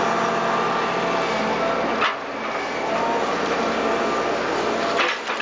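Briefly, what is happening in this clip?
Cat 225 excavator's diesel engine running steadily under hydraulic load while its bucket works a car tire off its steel rim.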